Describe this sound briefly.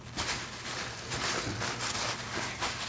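Cloth wiped briskly back and forth over a watchmaker's green bench mat.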